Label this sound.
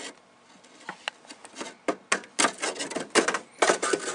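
computer hardware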